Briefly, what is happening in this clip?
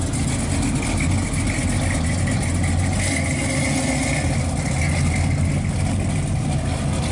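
Engines of classic American muscle cars idling and pulling away slowly, their exhaust running steadily.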